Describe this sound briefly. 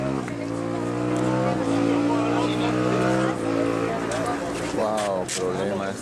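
Several enduro motorcycle engines idling and revving hard, their pitch climbing and dropping again and again as bikes pull away one after another.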